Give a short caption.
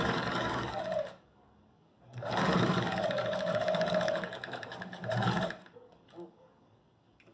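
Domestic sewing machine sewing a straight seam in three runs.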